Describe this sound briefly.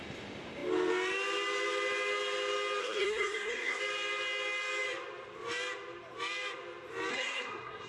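Steam locomotive whistle sounding a chord of several notes, sliding up in pitch as it opens.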